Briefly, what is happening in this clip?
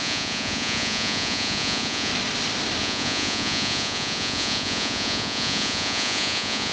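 Crowd noise from a large audience: a steady, dense wash of sound with no break.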